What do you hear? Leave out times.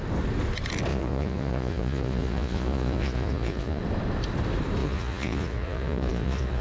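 City street traffic heard while cycling, with steady wind rumble on the action camera's microphone.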